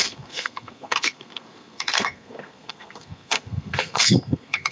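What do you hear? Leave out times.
Pistol-calibre carbine firing a string of about twenty shots at an irregular pace, single and in quick pairs, during a shooting stage.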